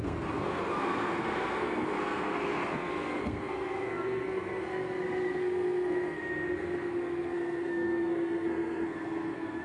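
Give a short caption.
Tokyu 8500 series electric train heard from inside the car as it brakes: its motor and gear whine, several tones together, glides steadily down in pitch and fades along with the running noise as it slows into a station.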